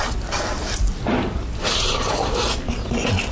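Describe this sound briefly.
Close-up chewing and wet mouth sounds of a person eating rice and creamy buttermilk chicken by hand.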